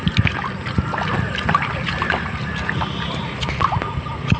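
Shallow water sloshing and splashing, with scattered small knocks and a sharp thump near the end.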